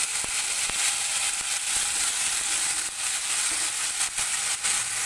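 Cumin paste frying in hot mustard oil in a wok: a steady sizzle with frequent small crackles and spits, while a spatula stirs it around the pan.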